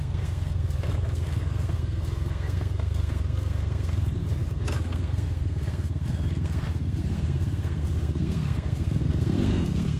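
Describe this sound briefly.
Motorcycle engine on an off-road trail, its revs rising and falling again and again over a steady low rumble, with scattered knocks and clatter from the ride.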